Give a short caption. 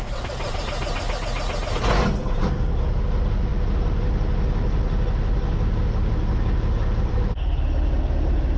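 Caterpillar C-15 diesel engine of a Kenworth T800 semi running, heard from the cab.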